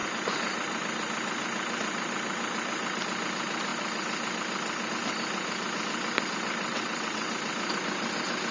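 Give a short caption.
A vehicle engine idling steadily, with a few faint clicks scattered through it.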